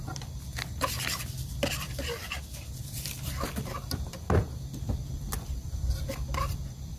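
Scattered small clicks, taps and scrapes of a utensil and hands working chopped vegetables in a steel mixing bowl, with one sharper knock about four seconds in, over a steady low hum.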